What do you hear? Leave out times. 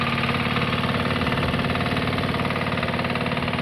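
Shrachi mini power tiller's engine running steadily while it pulls a loaded trolley.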